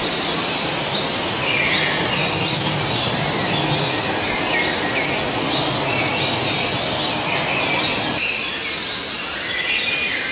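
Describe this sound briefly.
Many birds chirping and calling in a dense overlapping chorus.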